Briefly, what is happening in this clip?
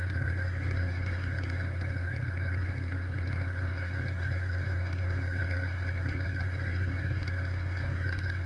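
Evinrude E-TEC 150 H.O. two-stroke outboard running steadily at planing speed, a constant drone with no change in revs.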